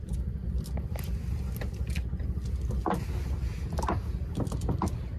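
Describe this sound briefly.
Scattered small clicks and taps of hands baiting hooks on a long fishing line.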